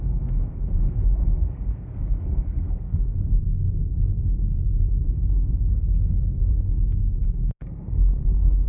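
Car driving on a rough dirt road, heard from inside: a steady low rumble of tyres and engine. It cuts out for an instant about seven seconds in.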